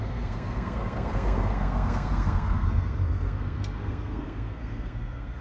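Road traffic: a vehicle passing by, its rumble swelling to a peak and fading away, with a single light click partway through.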